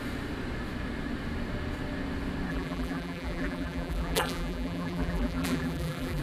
永安漁港, Xinwu Dist. - restaurant and market
walking in the Sightseeing restaurant market, Is preparing for business